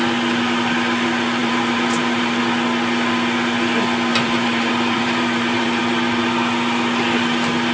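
Steady machine hum with a low droning tone, unchanging throughout, with a couple of faint clicks.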